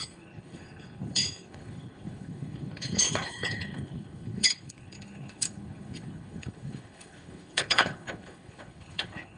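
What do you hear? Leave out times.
Hand socket ratchet clicking in repeated runs of strokes as the lower mounting bolt of a rear shock absorber is run down. A few metal clinks of tools come first.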